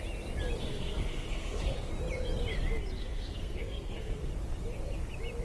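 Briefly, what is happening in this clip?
Low rumble of wind on the microphone.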